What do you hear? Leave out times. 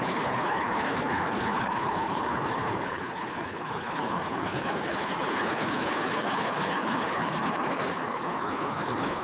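Semi-truck diesel engines running as the trucks pull slowly past.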